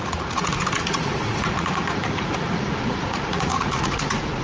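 Keys of a Dareu A87 Swallow mechanical keyboard with brown switches being pressed in quick, irregular runs of clicks. The clicks grow thicker about a third of the way in and stop shortly before the end.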